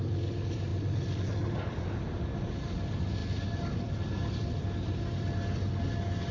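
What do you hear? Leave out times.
A diesel-electric locomotive engine runs with a steady low drone while a long double-stack container train rolls past on the next track, its wheels clacking over the rail joints.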